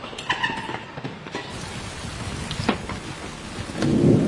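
Steady hiss of falling rain, with a low rumble of thunder coming in about four seconds in. It follows a few knocks and thumps of a scuffle at the very start.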